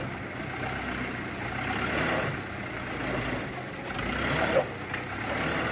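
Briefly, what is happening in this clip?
Dump truck engine running steadily while its bed is raised in the tipping position.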